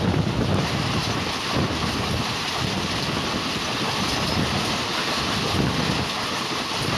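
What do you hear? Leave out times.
Rushing rail noise and wind buffeting the microphone at the doorway of a fast-moving passenger train as another passenger train passes close alongside on the next track.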